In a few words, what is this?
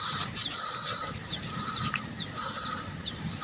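animal calls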